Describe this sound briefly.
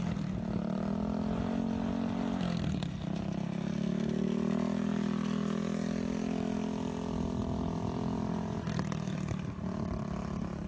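Go-kart engine running at a steady, high speed as the kart laps a circle on a wet skid pad.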